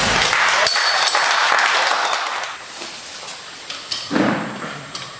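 Small audience clapping, fading out about two and a half seconds in, with a low thud near the start as the loaded Rolling Thunder pin is set down. About four seconds in there is another dull thud as the weight plates are handled.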